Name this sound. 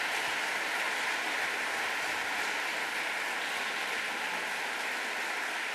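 applause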